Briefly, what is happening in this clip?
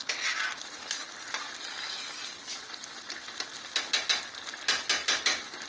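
Rice and water boiling in a pan on a gas hob, a steady bubbling.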